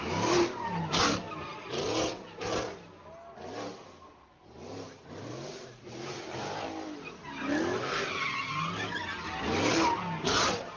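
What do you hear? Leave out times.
Car drifting.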